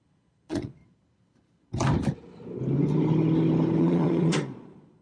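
A click, then a loud thunk as the microwave door is shut, then the GE Spacemaker XL1400 over-the-range microwave starts up with a steady electrical hum for about two seconds on its first test run after the magnetron was replaced. The hum stops with a click near the end.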